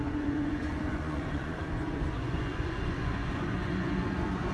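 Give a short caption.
Kotoden 120, a vintage electric railcar, running along the line, heard from inside the car.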